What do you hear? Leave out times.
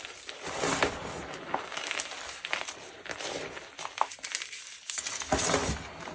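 Gym chalk mixed with cornstarch being crushed, giving crunchy, crackling squeezes in irregular bursts with sharp little snaps.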